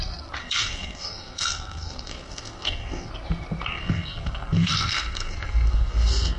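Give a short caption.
Close-up chewing of curried chicken and rice, with a string of wet mouth smacks and clicks, several of them sharp.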